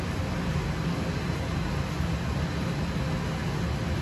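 Steady low background rumble with a faint constant hum, even throughout with no distinct events.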